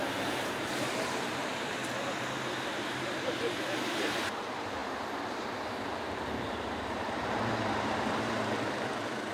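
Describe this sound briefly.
Town street traffic: cars driving slowly past on wet asphalt.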